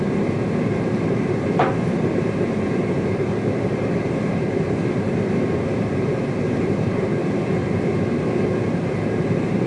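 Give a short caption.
A steady mechanical hum with a few held tones in it, unchanging throughout.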